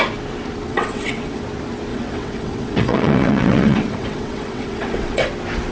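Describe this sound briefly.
A metal spoon clinking and scraping against a stainless steel mixing bowl and ceramic dishes as food is served.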